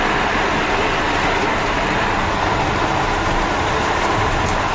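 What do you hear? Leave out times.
Heavy rain hitting the roof and windscreen, heard from inside a Maruti Suzuki Alto K10's cabin, over the steady noise of the car driving on a wet road.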